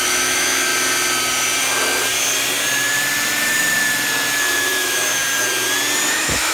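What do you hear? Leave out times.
DeWalt electric rotary polisher running steadily with a foam pad, buffing polish into a plastic headlight lens. Its motor whine holds a steady pitch that wavers slightly a few times.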